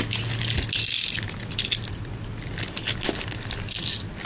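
Clear plastic bag crinkling and crackling as it is pulled off a cardboard toy box, in uneven bursts with one sharper crackle a little past the middle. A steady low hum runs underneath.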